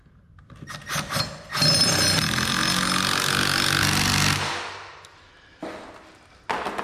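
Cordless drill driving a screw through a metal garage door opener header bracket into a wooden header. A few short clicks come first, then the drill runs steadily for about three seconds and winds down as the screw seats.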